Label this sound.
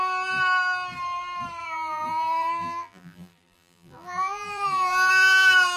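cat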